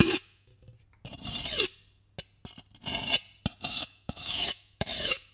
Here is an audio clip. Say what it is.
Sound effects > Objects / House appliances
Nakiri Knife sharpening 01
Subject : Sharpening a knife with a old laguiole sharpening stone (somewhat "knife blade" shaped itself.) Date YMD : 2025 July 20 Location : In a kitchen. Sennheiser MKE600 P48, no filter. Weather : Processing : Trimmed in Audacity. Notes : Recorded for Dare2025-09 Metal Friction series of dares.